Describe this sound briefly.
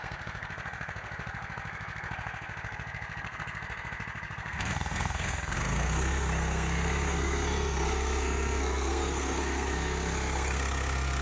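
Go-kart's DuroMax 440cc single-cylinder engine idling.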